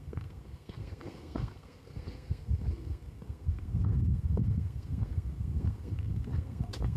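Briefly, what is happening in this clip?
Footsteps on a dirt road with wind gusting on the microphone, uneven low rumbling, and scattered sharp clicks.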